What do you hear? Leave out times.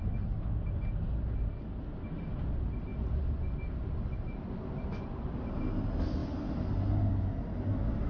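Road traffic with a bus passing close by.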